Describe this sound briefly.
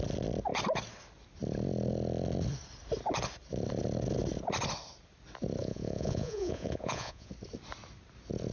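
French bulldog snoring in its sleep.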